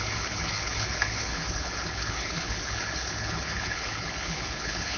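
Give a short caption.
Bacon frying in a pan on a camping stove.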